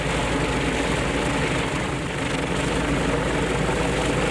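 Radial engine of a vintage WWII-era propeller plane running on the ground with the propeller turning: a steady, fast, even pulsing throb.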